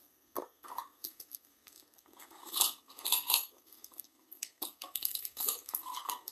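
Irregular rustling, crinkling and clicking from things being handled close to a phone's microphone, louder in bursts about two and a half seconds in and again toward the end.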